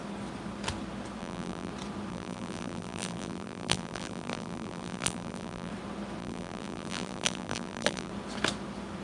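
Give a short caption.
1990 Upper Deck baseball cards being handled and flipped through one by one, giving scattered faint light clicks and taps as cards are moved and set down, over a low steady hum.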